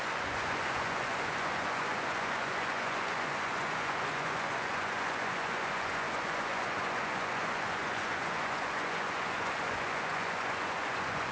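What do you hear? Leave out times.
Concert audience applauding.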